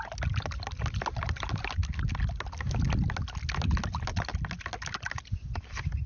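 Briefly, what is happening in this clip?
A metal spoon beating raw eggs in a plastic bowl.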